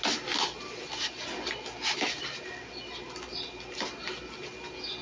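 Laces being pulled tight and tied on Curry 9 basketball sneakers: scattered rustling of laces and shoe upper with a few sharp little clicks.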